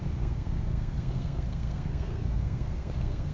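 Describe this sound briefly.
Domestic cat purring steadily, a faint low rumble close to the microphone.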